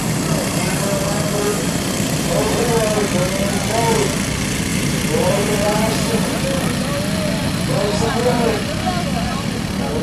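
A pack of dirt-track racing go-karts with small single-cylinder engines, running together under a steady hum. Their pitches rise and fall in clusters as the karts throttle through the turns and pass by.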